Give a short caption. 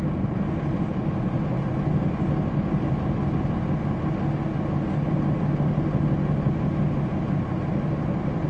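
Cummins ISL9 diesel engine of a 2010 NABI 40-foot suburban transit bus, heard from the back of the cabin, running with a steady drone.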